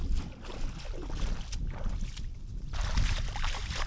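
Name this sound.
water splashing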